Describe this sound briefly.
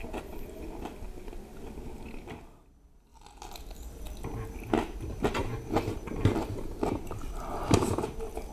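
Close-miked eating: biting into crispy-coated fried chicken and chewing it with rice, with crunching and wet mouth sounds.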